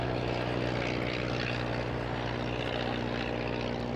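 Avro 504K biplane's piston engine and propeller droning steadily in flight.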